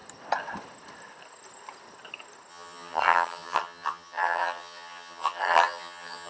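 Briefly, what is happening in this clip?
Cyclocross bike rattling over bumpy grass, with sharp clicks and knocks.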